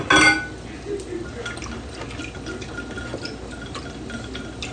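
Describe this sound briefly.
A small whisk stirring a cornstarch-and-water slurry in a glass bowl, its wires making many faint, quick light clinks against the glass.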